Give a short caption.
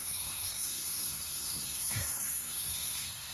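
Small oxy-fuel jeweller's torch with a number 7 tip burning, its gas flame giving a steady hiss.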